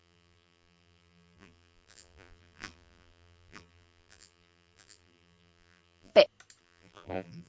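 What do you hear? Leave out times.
Scattered single clicks from a computer mouse and keyboard at a desk, a dozen or so spread irregularly.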